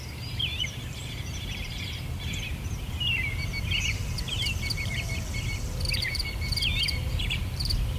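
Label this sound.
birds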